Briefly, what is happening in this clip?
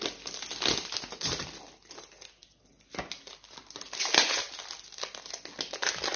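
Foil wrappers of Pokémon trading-card booster packs crinkling as they are handled and opened by hand.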